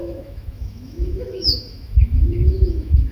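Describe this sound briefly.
Birds calling.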